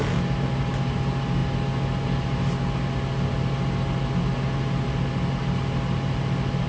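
Desktop PC running with a newly installed GeForce 9600 GT graphics card: a steady fan whir over a low, even hum.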